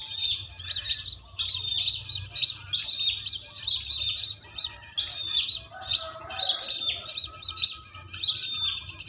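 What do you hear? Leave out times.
Dense, noisy chatter of many small birds, high-pitched chirps and trills overlapping without pause, played as a bird-lure recording to draw small birds to lime sticks.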